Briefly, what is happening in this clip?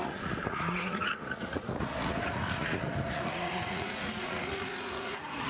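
V8-engined BMW E30 drift car revving hard, its pitch rising and falling again and again as the throttle is worked through the drifts, with tyres squealing and skidding.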